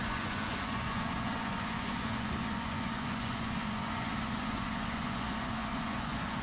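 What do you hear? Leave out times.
A machine engine running steadily at an even pitch under a steady wash of outdoor noise, with no change in speed.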